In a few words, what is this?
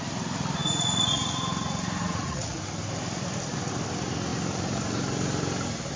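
road traffic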